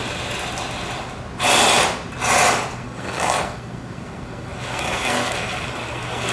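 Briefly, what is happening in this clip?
Small robot car's electric drive motors whirring as it drives across a wooden floor, the speed rising and falling under PWM joystick control.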